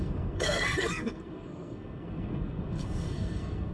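A woman coughing, a brief fit of two coughs a little over half a second in, over the low rumble of a car's cabin. She takes the coughing as a sign that she is coming down with something.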